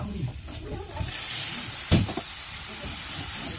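Vegetables frying and being stirred in a hot kadai with a wooden spatula. About a second in, hot water goes into the pan and a loud, steady sizzling hiss starts as it hits the hot oil. The spatula knocks once against the pan shortly after.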